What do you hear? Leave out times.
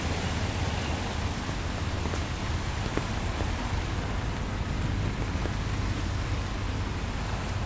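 Steady hiss of rain falling, with a low steady rumble underneath.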